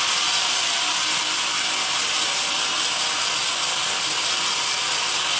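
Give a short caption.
Vertical log bandsaw running and ripping lengthwise through a young pine cant on the sawmill carriage. It makes a steady hiss that swells in long stretches and drops back in between.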